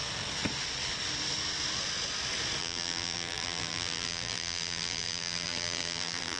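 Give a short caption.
Electric scale RC helicopter running: its motor and rotor give a steady whir with a high whine as it lifts off from the grass and flies.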